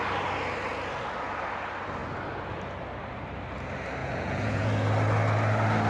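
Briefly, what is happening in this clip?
A motor vehicle approaching on the road.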